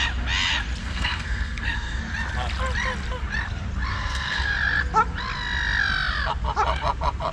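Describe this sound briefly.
Domestic geese honking and gabbling over and over in quick series, over a steady low rumble.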